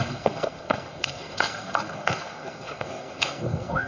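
A nohejbal (football tennis) ball being kicked and bouncing on a clay court during a rally: about eight sharp thuds, the three loudest coming close together around two seconds in.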